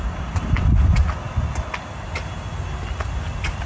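Footsteps of a person walking on pavement, a scatter of light clicks and scuffs, with a low steady rumble underneath and a soft thump about a second in.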